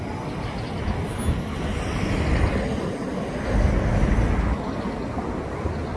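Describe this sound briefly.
Street traffic noise from passing cars, with a low-floor streetcar running by on its tracks.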